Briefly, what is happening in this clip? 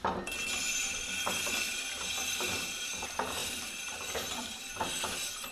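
Steel axe head being ground on a treadle-driven wet grindstone: a scraping hiss with many small clinks.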